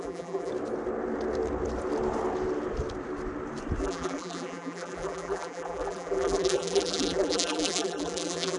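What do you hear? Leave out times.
Doves cooing in the background.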